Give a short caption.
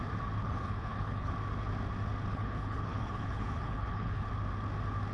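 Cessna 152's Lycoming O-235 four-cylinder engine and propeller running steadily in flight, with airflow noise, on the approach to landing.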